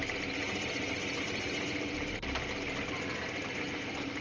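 Motor-driven drill chuck spinning a bit that bores into a block of untreated pallet wood, the motor running at a steady pitch with a high whine.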